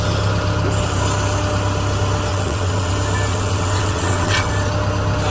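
Excavator's diesel engine running steadily at low revs with a deep, even hum, and a faint high hiss through the middle.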